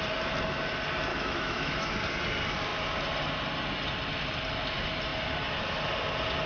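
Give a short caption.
Steady machine noise: a motor running evenly, with a constant whine over a low rumble.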